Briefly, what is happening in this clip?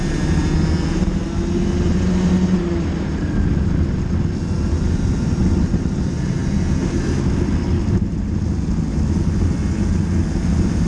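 Racing go-kart engine at race speed, recorded onboard from the kart itself: its pitch climbs as it accelerates and drops off into the corners, several times over, above a steady low rumble.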